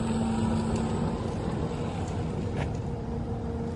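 Simai TE70 48 V electric tow tractor driving, its drive motor giving a steady whine that drops away about a second in, over a low rumble of tyres on paving and wind. A single sharp click about two and a half seconds in.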